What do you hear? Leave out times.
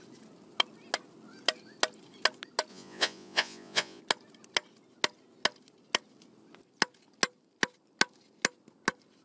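Machete chopping green bamboo.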